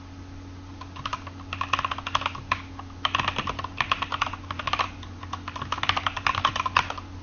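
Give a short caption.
Typing on a computer keyboard: bursts of rapid keystrokes with short pauses between them, over a steady low hum.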